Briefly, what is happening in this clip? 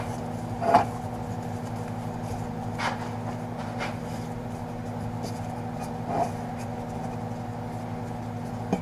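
Exhaust heat wrap rustling and scraping as gloved hands wind it tightly around motorcycle header pipes, with a few soft knocks against the pipes.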